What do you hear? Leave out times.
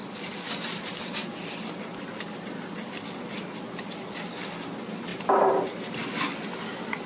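Guinea pigs eating a slice of watermelon: irregular wet crunching and nibbling as they bite into the flesh.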